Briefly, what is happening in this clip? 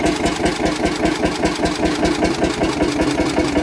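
40 hp hot bulb engine running with a fast, even beat, governed up to its rated 325 rpm. A wooden plank is pressed against its belt pulley as a brake to load it, and the engine holds its steady beat under that load.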